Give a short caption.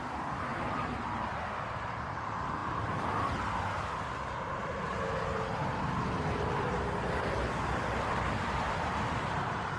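Cars passing on a highway.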